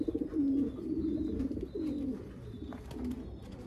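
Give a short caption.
Saddle fantail pigeons cooing over and over in low, rolling coos.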